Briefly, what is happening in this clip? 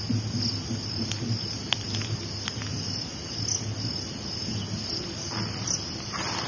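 Crickets and other night insects chirring steadily, over a low background rumble.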